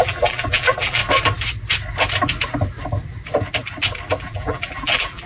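Fingertips and long fingernails rubbing residual adhesive, softened with Goo Gone, off the clear plastic window of a paper envelope. It makes faint, irregular scratching and light clicks, several a second.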